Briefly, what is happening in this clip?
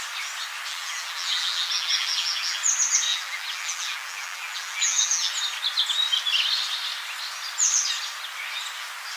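Birdsong: many small birds chirping and trilling, with short falling whistles, over a steady hiss.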